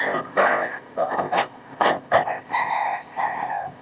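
A string of about seven short animal calls, each well under a second long.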